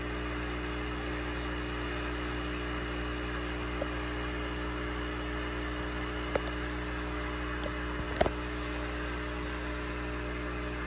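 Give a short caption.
Steady hum of a running aquarium air pump feeding the bubble stones.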